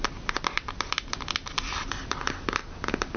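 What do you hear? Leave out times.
Long fingernails scratching and tapping on the printed cardboard cover of an eyeshadow palette.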